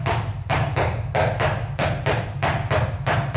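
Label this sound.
ball bouncing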